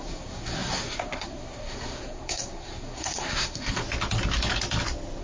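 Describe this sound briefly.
Typing on a computer keyboard: irregular key clicks coming in quick runs with short pauses between them.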